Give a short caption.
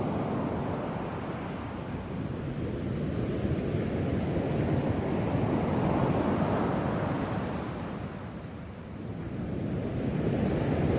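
Ocean surf.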